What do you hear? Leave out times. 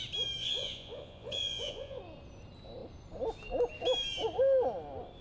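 Owl hoots traded back and forth between a hunter hooting an owl locator call with his voice and a wild owl answering. The hoots come in three rhythmic bouts of several notes each, used to try to make a roosted turkey gobble.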